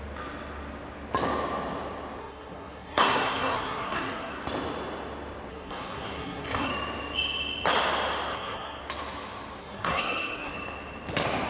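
Doubles badminton rally: rackets hitting the shuttlecock back and forth in about a dozen sharp smacks at irregular intervals, each echoing in a large hall.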